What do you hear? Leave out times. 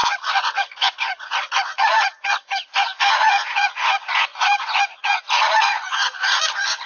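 A large flock of flamingos calling: many short honking calls overlap in a continuous din.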